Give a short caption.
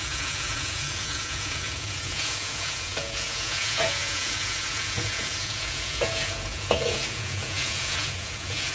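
Meat sizzling loudly as it is stir-fried in a hot wok, with a metal spatula scraping and clanking against the wok in short, irregular strokes.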